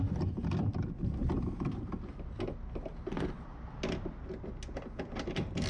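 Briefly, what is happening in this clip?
Irregular clicks, knocks and rattles of hand tools and plastic trim being handled while a car taillight and its fasteners are refitted.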